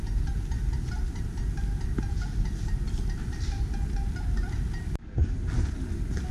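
Steady low rumbling outdoor noise, like wind buffeting the microphone, with faint short high chiming tones scattered over it. It cuts out for a moment about five seconds in, then resumes.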